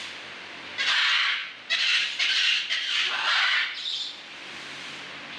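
Parrots squawking: a string of about four loud, harsh squawks in quick succession, starting about half a second in and lasting some three seconds.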